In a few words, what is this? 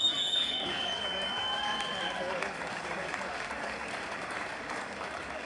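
whistle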